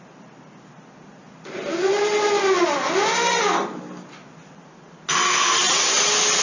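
Cordless drill driving a screw into the wooden framework, its motor speeding up and slowing down twice under the trigger. About five seconds in, a louder power tool starts abruptly and runs steadily with a high whine.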